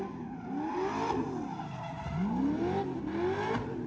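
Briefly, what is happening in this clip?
Corvette V8 revved hard over and over during donuts.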